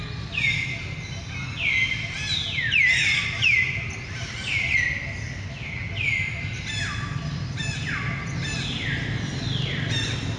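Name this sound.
animal calls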